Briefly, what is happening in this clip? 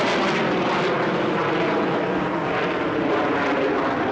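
Military jet flying a display pass overhead: a continuous jet engine noise with a steady whine, easing slightly later on.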